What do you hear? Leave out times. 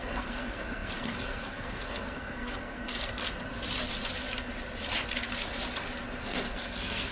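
Paper rustling and sliding in soft swishes as a sheet of red couplet paper is handled and laid on a felt mat.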